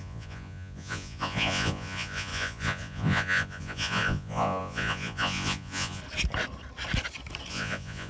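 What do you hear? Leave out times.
Scattered small clicks, rubbing and scraping as a thin wire and plastic parts are worked around an ignition coil and its connector.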